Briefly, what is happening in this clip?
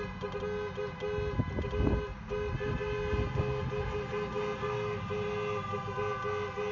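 Car horn honking in long blasts with brief gaps between them, two steady notes sounding together, over the low hum of the car in motion.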